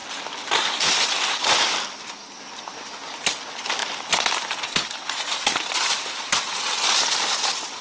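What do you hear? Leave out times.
A hoe chopping into stony soil and through weeds and dry sunflower stalks.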